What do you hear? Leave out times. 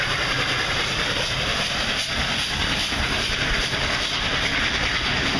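NSWGR AD60-class Beyer-Garratt steam locomotive 6029 approaching and passing under steam.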